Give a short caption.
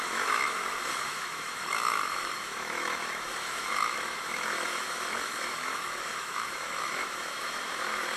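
Dirt bike engine running steadily at race pace, heard from a camera on the bike, under a constant rushing hiss of wind and tyre noise.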